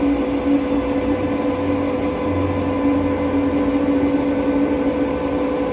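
Feed drive of a 1991 Kiheung KMB-U-6 milling machine running steadily as the table traverses along its cross (Y) axis, giving an even motor hum with a constant whine.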